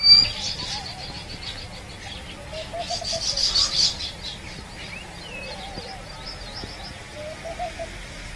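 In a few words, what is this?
weaver bird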